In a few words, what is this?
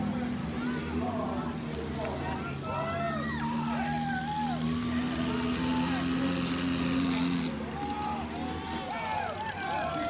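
car engine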